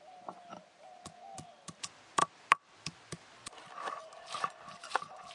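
Irregular sharp knocks of a knife striking a wooden cutting board as a lemon is cut, roughly two a second. A faint wavering animal call sounds in the background.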